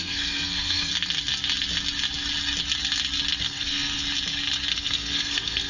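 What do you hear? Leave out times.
Flux-cored arc welding (FCAW, method 136) on steel plate: the arc crackles steadily with spatter as a horizontal (2G) cap pass is run. A steady hum sits underneath.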